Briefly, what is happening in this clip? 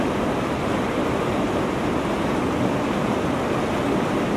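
River water rushing steadily over rocks and rapids, an unbroken loud wash.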